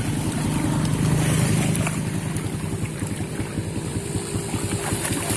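A small engine running steadily with a rapid, even firing beat, swelling louder for a moment about a second in.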